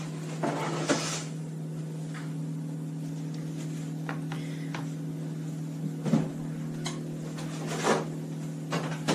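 A few scattered knocks and clatters of kitchen things being handled, including a cutting board being set down on a wooden board, over a low steady hum.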